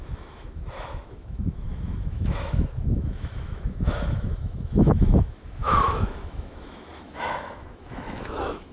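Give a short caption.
A mountain-bike rider breathing hard, out of breath from a fast trail run.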